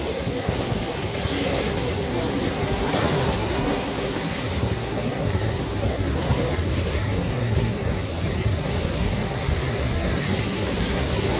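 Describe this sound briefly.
Rough ocean surf breaking and washing over rocks in a steady roar, with wind buffeting the microphone.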